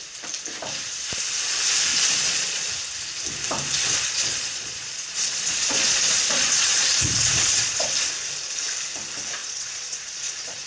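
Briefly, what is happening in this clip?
Thin-cut potato sticks sizzling in hot oil in a frying pan.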